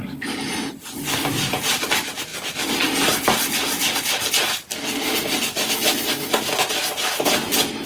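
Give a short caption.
Apshave Cashmere 28mm shaving brush working shaving-soap lather on a face: a wet swishing of bristles through the lather, full of fine crackle.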